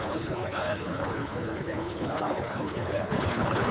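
Bystanders' voices talking over outdoor road noise, with a louder rush of noise near the end.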